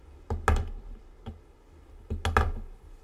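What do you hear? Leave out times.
Small paint bottles being set down and shuffled on a cutting mat, knocking against the mat and each other.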